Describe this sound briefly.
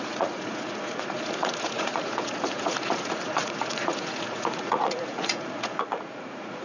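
Kitchen cooking at a frying pan: a steady sizzle under repeated clinks and scrapes of metal utensils against pans and dishes.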